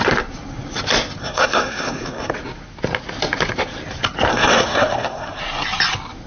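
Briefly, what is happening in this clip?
A cardboard box being opened by hand and a plastic insert tray slid out: rustling and scraping of the packaging, with scattered sharp clicks and taps.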